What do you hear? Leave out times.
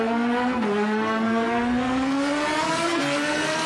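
Kawasaki Ninja H2's supercharged inline-four running hard on a rolling-road dyno, its engine note climbing steadily in pitch as it accelerates under load, with a few short dips along the way.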